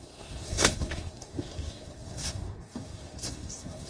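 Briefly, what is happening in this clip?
Chickens scratching and pecking in loose soil: irregular scuffs and small clicks.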